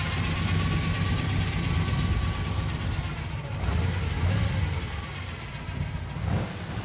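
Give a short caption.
The engine of a lowered vintage pickup truck rumbles at low speed as the truck rolls past.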